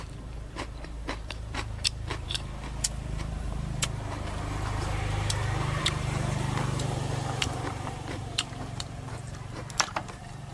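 Sharp, scattered clicks and crunches of close-miked eating: chewing, mouth sounds and handling of raw vegetables. Under them a vehicle engine's low hum passes, swelling to its loudest around the middle and fading again.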